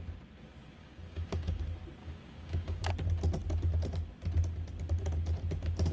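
Typing on the keys of a Doqo Maglev keyboard case for a Samsung Galaxy tablet: a quick, uneven stream of key clicks that grows louder and busier about halfway through.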